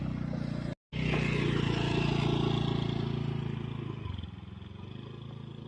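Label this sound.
motor scooter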